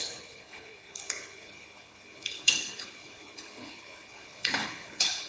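Metal spoon and fork clinking and scraping against a ceramic plate of satay while eating: several short, separate clinks spread over a few seconds.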